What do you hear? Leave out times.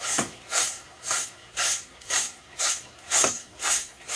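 Fried breadfruit chips rattling as they are shaken with garlic salt and dried parsley to coat them.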